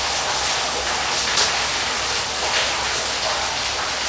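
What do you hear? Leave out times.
Waterfall: a steady, even rush of falling water.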